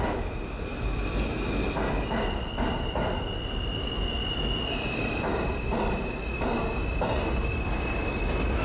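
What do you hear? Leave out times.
New York City Subway R160 train pulling into the station and running past close alongside the platform, with a steady rumble.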